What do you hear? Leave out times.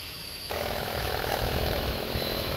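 Vought Corsair's 18-cylinder radial engine and propeller running at high power on the take-off run.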